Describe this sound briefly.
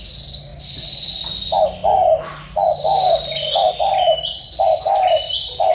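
Spotted doves cooing.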